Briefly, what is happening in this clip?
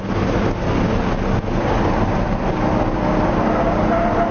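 1999 Ford Mustang GT's 4.6-litre V8, heard from inside the cabin at racing pace, its revs holding and stepping up and down through gear changes.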